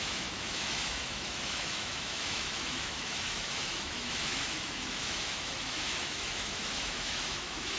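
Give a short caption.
Water from a Space Printer water clock falling in timed curtains of droplets and splashing into its basin: a steady rushing hiss.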